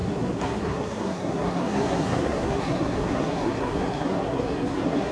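New York City subway train running into the station alongside the platform, a steady loud rumble of steel wheels on rail with a couple of faint knocks.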